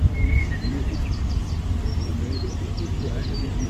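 Open-air field ambience: a low, uneven rumble of wind on the microphone, with small songbirds chirping and giving short trills.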